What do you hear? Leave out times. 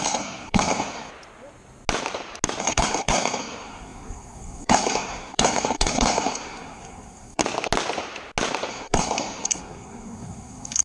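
Handgun shots on an outdoor range, among them the Colt Python revolver's.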